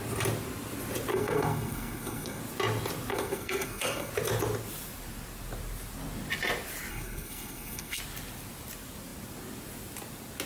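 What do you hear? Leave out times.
Hard plastic housing parts of a handheld remote control being handled and fitted together.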